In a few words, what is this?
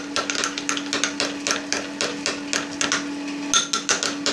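spoon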